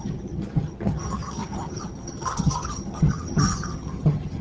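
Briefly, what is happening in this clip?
Weimaraner whimpering faintly and breathing as she noses into a fabric storage box, with small knocks and rustles.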